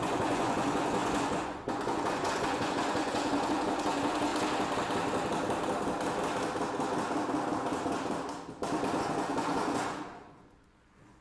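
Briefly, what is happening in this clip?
A steady mechanical running noise with a dense rattling texture, along with metal scraping as hand pliers bend up the edge of the outlet hole in a galvanized sheet-metal gutter. The sound breaks off briefly several times.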